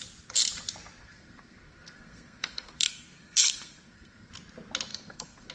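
Ratchet wrench clicking in short strokes with pauses between them, as a metric bolt at the belt pulleys of a CAT generator's diesel engine is cranked down.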